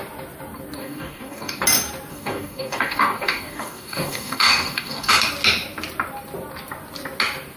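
Steel spoon stirring and scraping a cheese-spread mixture in a glass bowl, with irregular clinks and taps of spoon on glass; the loudest are two sharp clinks about halfway through.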